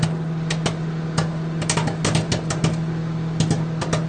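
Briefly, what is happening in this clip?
Popcorn popping in a running microwave oven.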